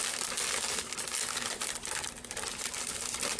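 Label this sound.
crisp packet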